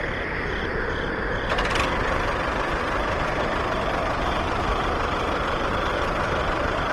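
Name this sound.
small motor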